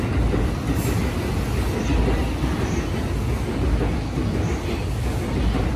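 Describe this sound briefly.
JR East E531 series electric multiple unit running along a station platform: a loud, steady rumble of steel wheels on the rails.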